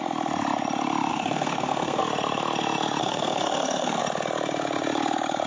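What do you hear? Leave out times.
New West 588 two-stroke chainsaw cutting through a teak log, its engine revving up and down over and over.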